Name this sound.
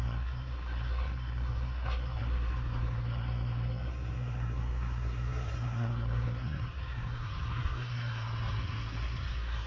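skid steer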